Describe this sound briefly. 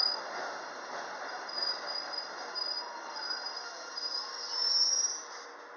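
MBTA Blue Line subway train (Siemens 0700-series cars) rolling into an underground station, its wheels rumbling on the rails.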